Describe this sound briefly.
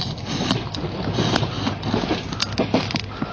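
Moving passenger train heard from inside the carriage.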